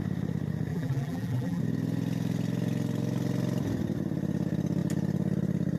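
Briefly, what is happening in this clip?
Montgomery Ward riding garden tractor's engine running steadily while the tractor is driven through flooded mud, its pitch rising and falling now and then as it is worked.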